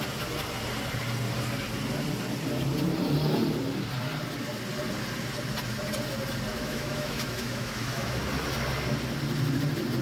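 An engine running steadily at a constant speed, a low even hum with no change in pace.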